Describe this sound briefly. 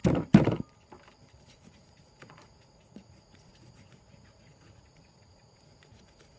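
Wooden pestle pounding in a deep wooden mortar.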